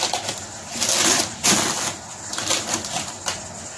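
Short, soft rustles of parchment paper on a baking tray being handled as a cookie is set down, several in a row with the loudest about a second in.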